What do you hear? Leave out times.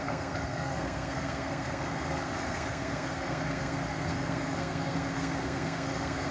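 John Deere 2058 combine harvester cutting wheat: its diesel engine and threshing machinery running with a steady hum over a dense mechanical rush, growing gradually louder as the machine comes close and passes.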